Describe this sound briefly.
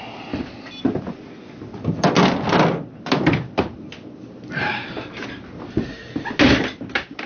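Irregular knocks, clunks and rattles of a large tinted acrylic panel and other gear being handled in a boat's cabin.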